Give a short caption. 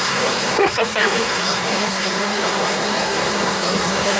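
Quadcopter drone's propellers buzzing steadily as it hovers, growing gradually louder as it drifts closer.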